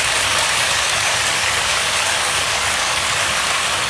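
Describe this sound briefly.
OO gauge model trains running on layout track: a steady rolling whirr of the motor and metal wheels on the rails.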